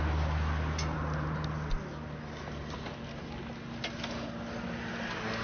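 A motor running steadily with a low hum, with a few sharp clicks and knocks and one low thump about two seconds in.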